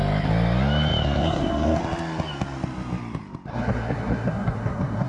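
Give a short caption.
Beta Rev3 two-stroke trials motorcycle engine, revving up and down in repeated throttle blips as the bike climbs over logs and rocks.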